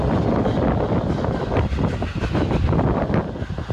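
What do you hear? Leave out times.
The LNER A3 Pacific steam locomotive Flying Scotsman, a three-cylinder engine, working under steam as it approaches and draws level.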